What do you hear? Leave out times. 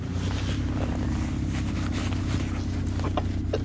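Boat's outboard motor idling steadily, with a few sharp knocks from the mooring rope and boat being handled.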